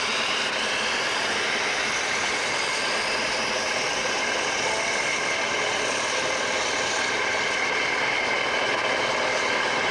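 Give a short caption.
Steady drone of a stationary diesel railcar, with the narrow-gauge steam locomotive "Mountaineer" passing close by.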